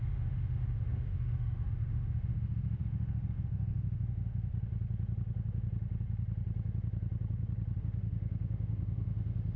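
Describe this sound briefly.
Kymco AK550 maxi-scooter's parallel-twin engine running at road speed, a steady low drone, with tyre and wind noise on a wet road.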